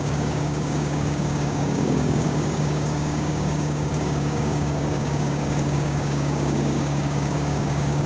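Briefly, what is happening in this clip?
Bajaj Pulsar 220's single-cylinder engine running steadily at road speed, with wind rushing over the microphone.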